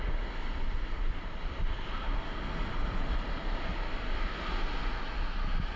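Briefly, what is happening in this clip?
Wind buffeting the microphone in uneven gusts, with ocean surf washing onto the beach behind it.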